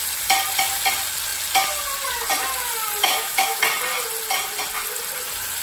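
Marinated chicken pieces sizzling steadily as they deep-fry in hot oil in an iron kadai, with a run of sharp clicks and knocks as pieces are added.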